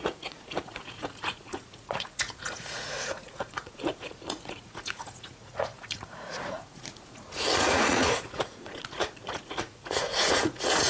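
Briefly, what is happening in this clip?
Close-miked mukbang eating sounds: wet chewing and mouth clicks throughout, over noodle soup with seafood.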